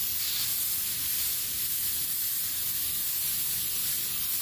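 Airbrush hissing as it sprays paint, steady with small swells in loudness.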